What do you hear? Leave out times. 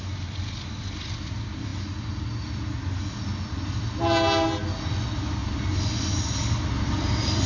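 Union Pacific diesel freight locomotive approaching, its engine rumble growing louder. It sounds its horn.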